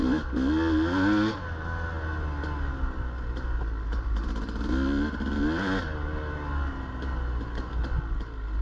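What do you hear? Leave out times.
Dirt bike engine revving up and down again and again as it is ridden hard on a race course.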